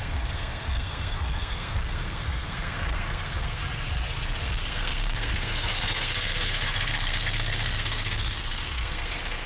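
A large engine idling steadily with a low rumble. A hiss swells for a few seconds past the middle.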